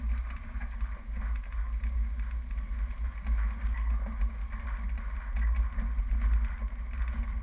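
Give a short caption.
Off-road 4x4 driving down a rough dirt track, heard from inside the cabin: a steady low engine and road rumble, with a few sharp knocks and rattles as the vehicle jolts over stones and ruts.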